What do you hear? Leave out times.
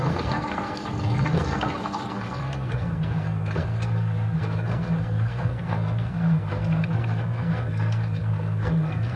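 LG F13D9NC front-loading washing machine at work: water running in and sloshing as the drum turns the load.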